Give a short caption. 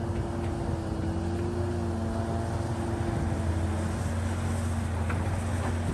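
Large Hitachi 670LC hydraulic excavator working: its diesel engine runs steadily under load with a slightly wavering pitch and a deep rumble. Sharp metallic clanks come through several times.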